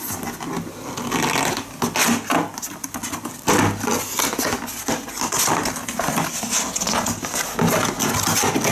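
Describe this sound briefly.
Cardboard box being opened by hand: the lid and flaps pulled open and folded back, with irregular cardboard scraping and rustling and a scatter of light knocks and clicks.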